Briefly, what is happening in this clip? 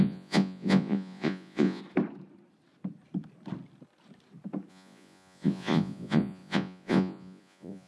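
Roofing hammer driving nails through asphalt shingles into a plywood deck: quick runs of sharp blows, some with a short metallic ring, broken by brief pauses.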